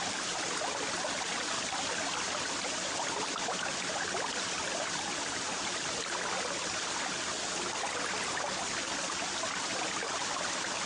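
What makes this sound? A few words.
aquarium water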